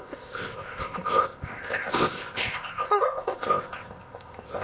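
A dog whining in short bursts.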